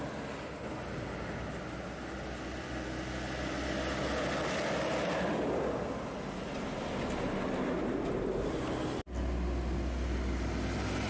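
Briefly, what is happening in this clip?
Heavy diesel trucks passing close by on a road, their engines running with tyre and road noise that swells and fades as each goes past.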